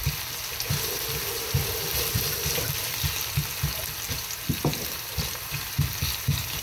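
Sliced onions sizzling in hot mustard oil in a frying pan, stirred with a wooden spatula that gives short knocks and scrapes against the pan, more of them in the second half.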